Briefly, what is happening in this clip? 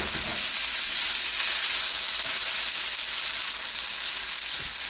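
Shrimp, onions and peas sizzling in a hot wok over medium-high heat, stirred and turned with a metal spatula.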